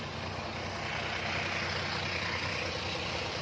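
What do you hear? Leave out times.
Heavy truck engine running steadily.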